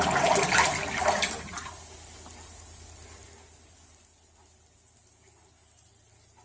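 Electric trolling motor running in a water-filled tub, its propeller churning the water; the churning fades away between about one and three seconds in as the speed is turned down on its PWM controller. A faint low hum stays on afterwards, and there is a small click near the end.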